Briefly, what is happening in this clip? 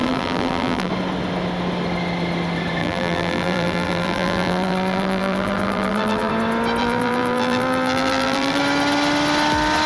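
Honda CB650R's inline-four engine through a full Akrapovic exhaust, heard while riding at speed with wind rush. The engine note falls and rises with the throttle, shifting abruptly a few times.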